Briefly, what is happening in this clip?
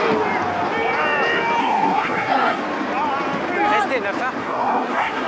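Scattered shouts and calls from rugby players around a ruck, over the steady noise of a stadium crowd.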